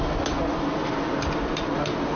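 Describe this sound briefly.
Hand hammer striking a red-hot iron bar on a steel anvil.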